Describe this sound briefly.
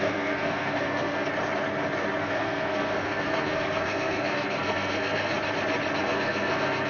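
Metal lathe running steadily while an indexable carbide boring bar takes a fine-feed cut inside a steel bore.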